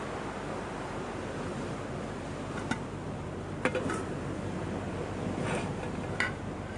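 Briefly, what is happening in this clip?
Steady wash of small surf breaking on a sandy beach.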